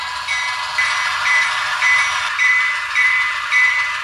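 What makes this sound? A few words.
locomotive bell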